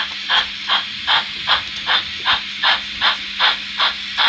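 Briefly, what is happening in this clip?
DCC sound decoder in a 00 gauge model saddle-tank steam locomotive, playing through its small speaker.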